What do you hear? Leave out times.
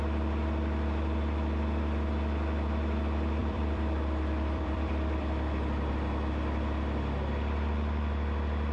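Caterpillar C15 diesel of a Peterbilt 379 semi running steadily under way, heard from outside the cab beside the exhaust stack.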